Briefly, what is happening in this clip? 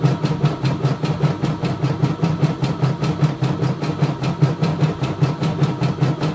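CNY E960 computerized embroidery machine stitching a design: a fast, even run of needle strokes over a steady motor hum, which shifts slightly in pitch now and then.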